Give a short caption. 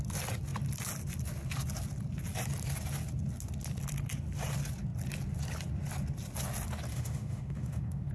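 Homemade glue-and-liquid-starch slime being squeezed and kneaded by hand, giving a dense, irregular run of wet clicks and crackly pops as small air bubbles trapped inside burst.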